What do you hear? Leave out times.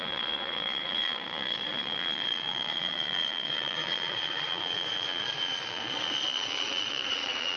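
Boeing B-52 Stratofortress's eight jet engines on a low flyover: a loud, steady rumble with a high whine that slowly falls in pitch as the bomber passes overhead and moves away.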